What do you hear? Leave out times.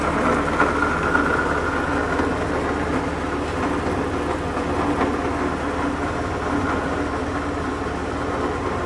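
Supermax G-2238 geared-head engine lathe running with its chuck spinning: a steady whine of several tones from the headstock gearing over a low motor hum.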